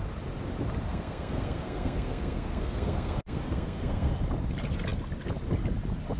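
Wind buffeting the microphone over surf washing on the beach, a steady rushing noise. It cuts out for an instant twice, about halfway through and near the end.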